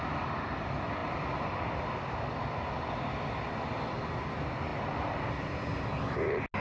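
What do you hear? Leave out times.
Jet engines of a TAP Airbus A320-family airliner running on the runway after touchdown, a steady heavy rush.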